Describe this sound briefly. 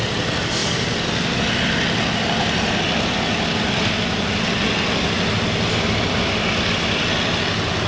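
Diesel-hauled Chu-Kuang express train pulling away: the diesel locomotive's engine running steadily under the noise of the coaches rolling over the track.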